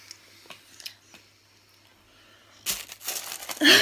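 Candy wrapper and packaging crinkling as a wrapped candy bar is picked out of a box, starting suddenly about three seconds in after a quiet stretch with a few faint ticks.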